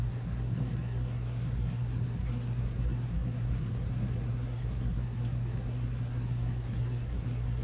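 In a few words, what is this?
room hum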